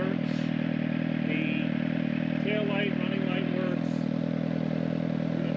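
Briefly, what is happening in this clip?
Suzuki GSX-S750's inline-four engine idling steadily at operating temperature through a Yoshimura slip-on exhaust.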